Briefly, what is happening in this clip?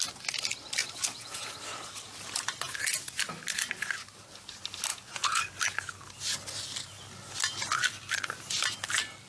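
Ratchet strap being cranked to stretch a woven-wire fence tight: spells of rapid metallic clicking and rattling with short pauses between them.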